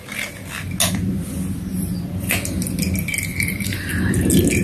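Steel spoon scraping and tapping inside a steel strainer, pressing oil residue through into a glass jar, with a few sharp metal clicks. Under it, a low hum starts about a second in and swells near the end.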